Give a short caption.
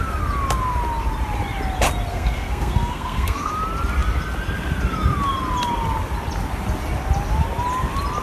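An emergency vehicle siren wailing.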